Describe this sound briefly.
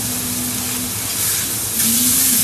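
Steak, beef cubes and seafood sizzling on a hot steel teppanyaki griddle.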